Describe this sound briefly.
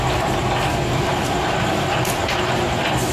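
Homemade pedal-powered belt drive spinning a small propeller in open air: a steady mechanical whir from the drivetrain and blades, with a few light clicks.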